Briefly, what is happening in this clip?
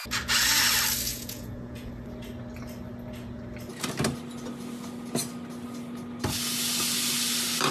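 Heavy enamelled cast-iron Dutch oven lid knocking and clanking against the pot as it is handled.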